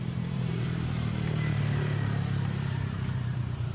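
A motor vehicle's engine passing, a steady low drone that grows louder to about two seconds in and then eases off.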